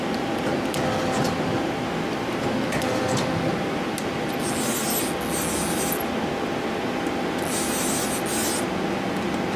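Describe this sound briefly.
1997 Amera Seiki TC4L CNC turning center running while its axes are jogged: a steady machine hum and hiss, with tones that start and stop as the slides move.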